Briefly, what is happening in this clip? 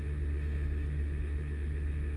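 Sea Ray Sea Rayder jet boat's two-stroke engine running steadily under way, holding an even speed with no revving, heard from on board.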